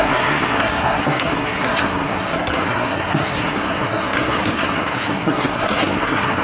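Aluminium foil tape being pressed and smoothed into a corner by hand: faint scattered clicks and crinkles over a steady low hiss.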